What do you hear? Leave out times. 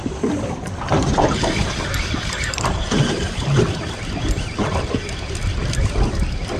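Wind buffeting the microphone and choppy water slapping against the hull of a small open boat, in uneven gusts and splashes.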